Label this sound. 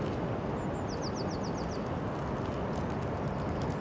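bird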